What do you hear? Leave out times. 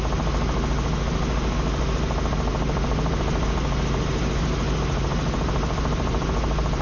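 Helicopter in flight: steady, unchanging engine and rotor noise with a strong low hum.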